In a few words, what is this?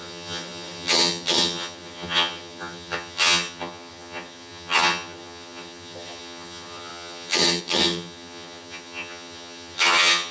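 torque wrench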